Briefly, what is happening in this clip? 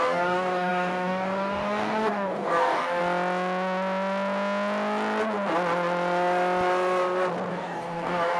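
Ford Puma rally car's engine, heard from inside the cabin, revving hard. Its pitch climbs and drops with gear changes and holds steady through long stretches.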